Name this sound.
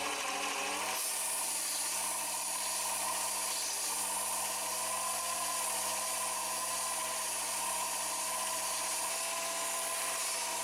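lathe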